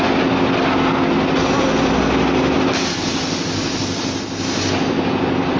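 Continuous snack-food fryer line running: a steady machine hum with a constant drone under dense mechanical noise and a few faint clicks. The noise eases briefly about two and a half seconds in.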